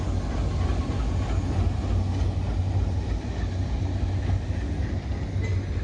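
Diesel locomotive hauling a train past, its engine running with a steady low drone, while the coaches roll by on the rails.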